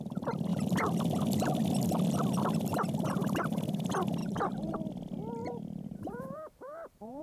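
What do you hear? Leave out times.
Sharp-tailed grouse displaying: a dense, fast rattle of stamping feet and tail feathers.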